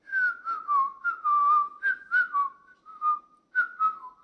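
A person whistling a tune through pursed lips: a string of short notes that slide up and down in quick phrases, starting just after a moment of silence.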